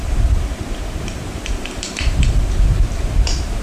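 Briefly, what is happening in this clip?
Medu vadai (urad dal fritters) frying in hot oil in a pan, with scattered crackles and pops over a low rumble.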